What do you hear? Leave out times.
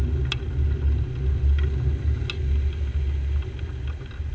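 Low wind and road rumble on a bicycle-mounted camera's microphone while riding in traffic, with scattered knocks.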